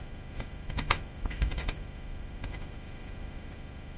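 Computer keyboard keystrokes: a handful of separate key clicks, most in the first two seconds and a few fainter ones near the end, as a short word is backspaced and retyped.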